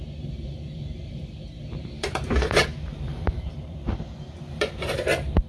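A spoon clinking and clattering against a frying pan and a china plate while sauce is spooned onto rice. There are scattered sharp clinks, the two loudest in quick succession just before the sound cuts off suddenly near the end.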